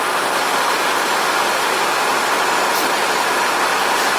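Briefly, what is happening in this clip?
Passenger train running steadily, an even noise of wheels on the rails heard from inside the carriage.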